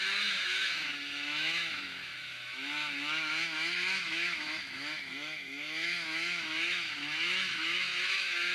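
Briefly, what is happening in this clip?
Snowmobile engine running under the rider, its pitch rising and falling with the throttle.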